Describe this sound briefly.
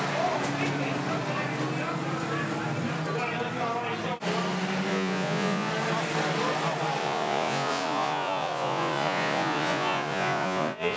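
Several banger racing cars' engines running and revving hard as the pack races round the track, their pitches rising and falling.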